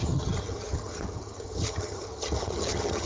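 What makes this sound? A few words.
honeybees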